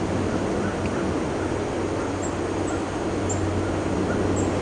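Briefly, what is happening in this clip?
Flowing river water carrying ice floes.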